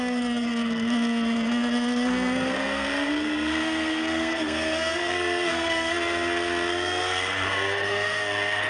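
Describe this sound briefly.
Stock 2018 Yamaha R6's 600 cc inline-four engine at race pace, heard from the bike.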